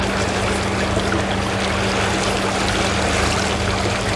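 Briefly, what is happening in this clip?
Sea water washing and lapping against a concrete breakwater, an even wash of noise.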